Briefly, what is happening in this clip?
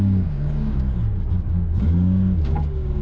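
Wheel loader's diesel engine revving up and falling back again and again as it lifts and dumps buckets of loam into a steel dump truck body. Loam pours and rattles into the bed.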